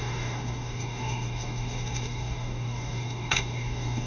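Steady low hum with faint light ticks as granular garlic powder is shaken from a spice container over the pork, then one sharp click about three and a half seconds in.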